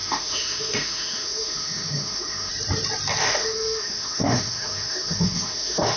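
Soup boiling in a wok, a faint steady bubbling, with a few sharp knocks, the loudest about halfway through and another a little after.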